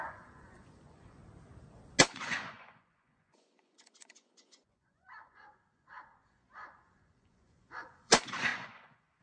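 Two rifle shots from a scoped bolt-action rifle fired off a bench, about six seconds apart. Each is a sharp crack followed by a short rolling echo.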